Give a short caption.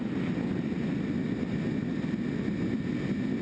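Twin-engine RC model airplane in flight, heard from a camera mounted on the airframe: both propellers and motors run at a steady cruise under a loud, even rush of wind and prop noise, with a faint high whine.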